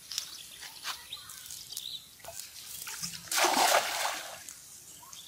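A cast net landing on the surface of a pond, a brief loud splash about three seconds in that lasts about a second. Before it, faint sloshing and dripping of water.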